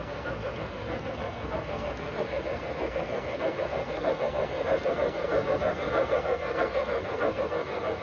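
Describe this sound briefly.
O-gauge three-rail model freight train rolling along the track.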